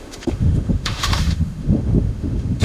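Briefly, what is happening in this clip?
A steel shovel scrapes and scoops into a pile of gravelly dirt, with sharp scrapes and clicks.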